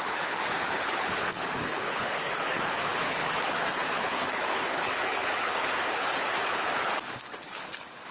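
Steady rushing of creek water. About seven seconds in it cuts off abruptly, giving way to scattered crunchy footsteps on dry fallen leaves.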